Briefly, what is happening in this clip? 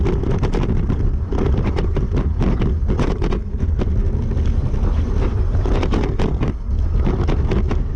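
Wind buffeting a bike-mounted camera microphone over the rumble of knobby mountain bike tyres on loose rocky trail, with frequent sharp rattles and knocks as the bike clatters over stones.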